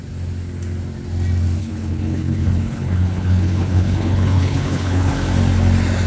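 A steady low engine-like hum, with a rushing hiss that grows louder about halfway through and eases off near the end.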